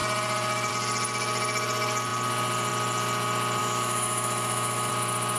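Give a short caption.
Milling machine cutting along the side of a metal connecting rod with a disc-shaped cutter. The spindle and cut make a steady whine, and a high-pitched tone breaks off briefly several times.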